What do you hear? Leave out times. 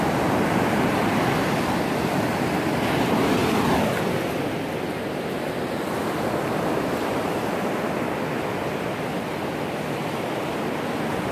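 Ocean surf breaking on a sandy beach.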